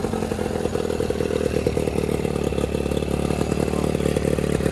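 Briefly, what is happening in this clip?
1983 Johnson 15 hp two-cylinder two-stroke outboard running just after starting, on a water hose for cooling.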